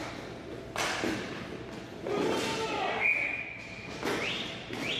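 A sharp thump about a second in, with shouting voices around it.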